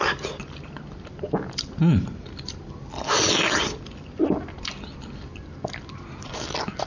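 Close-miked biting and chewing of a juicy Japanese white peach, with wet smacking clicks from the soft flesh. A louder wet bite comes about three seconds in.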